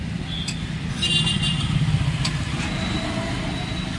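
Steady rumble of road traffic, swelling about a second in, with sharp scrapes and taps of a metal spatula spreading masala over a dosa on a flat griddle.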